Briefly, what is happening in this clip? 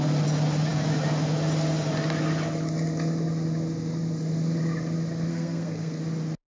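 Suzuki off-road trial vehicle's engine running at a steady pitch under load on a steep climb.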